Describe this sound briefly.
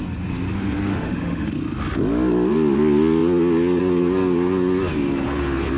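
2021 Yamaha YZ250F four-stroke single-cylinder motocross engine with an FMF aftermarket exhaust, ridden hard. The pitch rises through the gears again and again and drops each time the throttle is chopped.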